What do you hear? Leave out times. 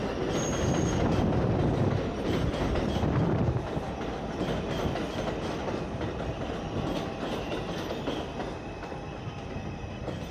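NYC Subway 2 train of R142 cars running along the elevated steel structure past the platform, wheels clattering over the rail joints with a brief high wheel squeal.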